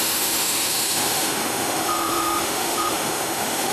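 Compressed-air blow-off hissing as excess oil is blown off a machined part. It cuts off about one and a half seconds in, leaving the steady run of the mist collector and cell machinery, with a few short faint beeps.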